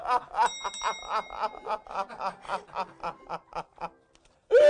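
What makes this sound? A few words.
laughter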